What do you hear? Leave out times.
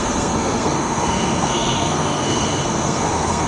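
Insects chirping.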